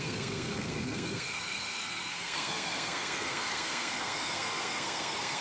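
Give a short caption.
Shockwave jet truck's three Pratt & Whitney J34 jet engines running at full power with afterburners lit: a loud, steady jet blast whose tone jumps abruptly a few times.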